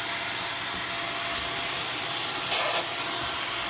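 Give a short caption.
Handheld vacuum (a Dustbuster) running steadily with a high whine while its nozzle is worked over fleece bedding, sucking up guinea pig droppings.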